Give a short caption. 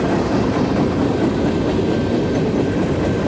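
Freight train cars, covered hoppers and tank cars, rolling past with a steady rumble and clatter of steel wheels on the rails.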